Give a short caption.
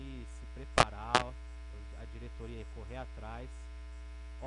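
Steady electrical mains hum in the studio's microphone and mixer feed.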